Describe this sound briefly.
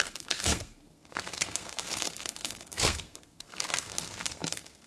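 Crunchy slime mixed with silica being kneaded, pressed flat and squeezed by hand.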